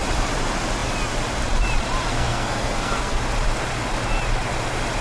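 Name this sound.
ocean surf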